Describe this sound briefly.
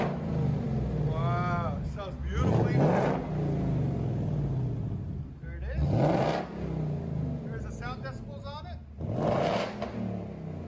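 Ford Mustang Mach 1's 5.0-litre Coyote V8 on its stock exhaust, idling and revved in five quick blips, each climbing and dropping back to idle. A voice speaks briefly between the revs.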